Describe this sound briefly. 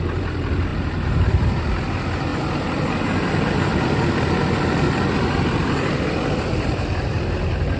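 The 6.6-litre Duramax LB7 turbo-diesel V8 of a 2001 GMC Sierra 2500HD idling steadily.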